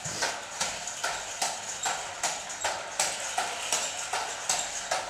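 Homemade air-powered car's syringe-cylinder engine running on compressed air, its slider valves exhausting in steady, regular puffs, about three a second.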